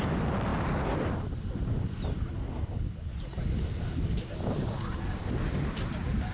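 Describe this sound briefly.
Wind buffeting the microphone of a camera in tandem paraglider flight: a loud, rough, steady rush heaviest in the low range.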